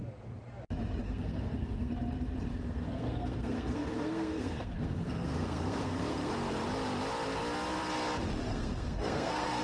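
A dirt-track race car's engine heard from inside the cockpit, its pitch climbing and falling as it revs and lifts through the laps. It starts suddenly about half a second in.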